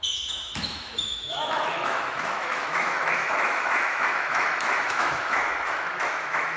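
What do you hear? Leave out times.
Table tennis rally.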